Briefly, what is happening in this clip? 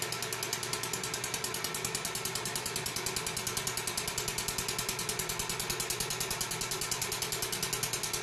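A 30-watt fiber laser engraving ceramic tile.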